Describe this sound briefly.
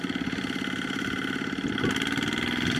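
Single-cylinder diesel engine of a two-wheel walking tractor chugging steadily under load as the tractor, loaded with rice sacks, struggles through deep sticky mud.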